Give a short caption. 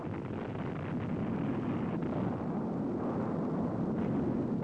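Dynamite blast in the rock walls of a canyon: a long, rushing rumble of the explosion and falling rock.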